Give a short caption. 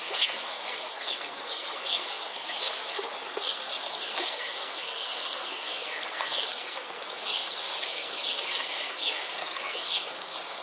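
Steady nature ambience: many small birds chirping and twittering over a continuous hiss like running water.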